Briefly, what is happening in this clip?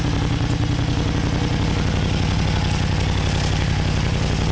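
Adventure motorcycle engine running steadily at low revs, with an even low beat.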